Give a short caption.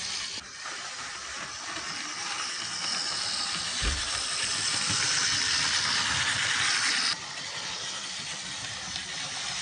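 Mainline Railways OO-gauge GWR 2301 Class Dean Goods 0-6-0 model locomotive running along the track: its small electric motor and wheels make a steady whirring rattle that swells and fades several times as it passes close by. The owner calls it a bit of a rough runner, as expected of an older model.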